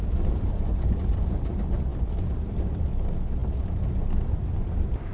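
Vehicle driving noise heard inside the cab: a steady low rumble of engine and tyres on a gravel road, cutting off abruptly shortly before the end.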